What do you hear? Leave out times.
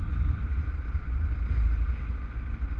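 Steady wind rush and low buffeting rumble on a helmet-mounted camera's microphone while riding along a road at a steady pace, with the vehicle's engine running underneath.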